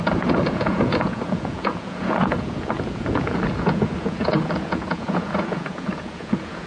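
Rustling and brushing in long wet grass, with irregular knocks and clicks as the hang glider's frame and the pilot's harness are moved about.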